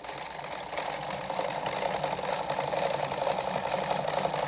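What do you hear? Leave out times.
Mercedes 340FB sewing machine running steadily, stitching a decorative pattern stitch, with a fast, even clatter.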